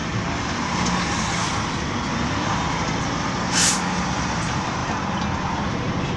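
Mercedes-Benz Sprinter minibus driving through city traffic, heard from inside the passenger cabin: steady engine and road noise, with one short, sharp hiss about four seconds in.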